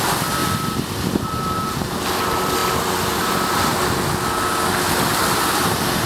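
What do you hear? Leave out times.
Heavy diesel earthmoving machinery running steadily, mixed with wind and surf, as a dump truck bogged in wet sand is worked free.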